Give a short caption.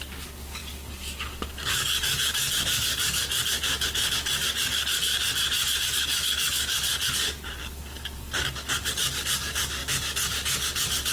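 Sandpaper pressed down by the fingers and rubbed in quick back-and-forth strokes over the tip of a cane clarinet reed on a glass plate: a steady rasping scratch as the tip is sanded thin in the last shaping step.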